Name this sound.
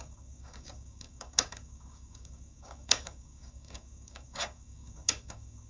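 airsoft gearbox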